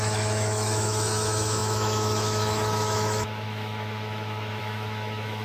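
Tractor-driven corn cracker and thrower running steadily, throwing cracked high-moisture corn: a steady low machine hum with a hiss of rushing grain. About three seconds in, the sound drops and turns duller.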